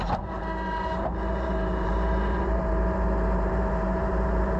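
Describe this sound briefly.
Excavator's diesel engine running steadily while it digs dirt, with a whine that comes and goes as the arm and bucket work, and a few clunks.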